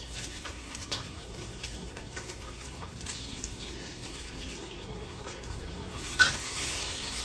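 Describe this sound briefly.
Egg sizzling in hot oil in a pan.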